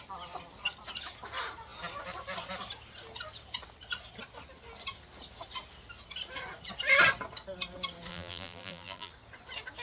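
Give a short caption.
Farmyard poultry clucking and calling at intervals.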